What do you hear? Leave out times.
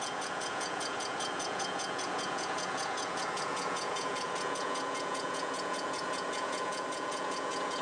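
Block surfacing machine running, its single-bit cutter taking a pass across the cast-iron deck of a Ford four-cylinder flathead block. It makes a steady hum with a fast, even ticking.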